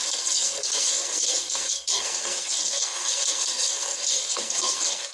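Dry soup pasta frying in oil in a metal pot, stirred with a spoon: a steady crackling sizzle with the scrape and rattle of the pasta against the pot. The pasta is being toasted until golden.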